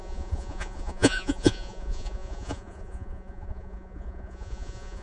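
Steady low rumble of a car driving, heard from inside the cabin, with two short sharp sounds about a second in.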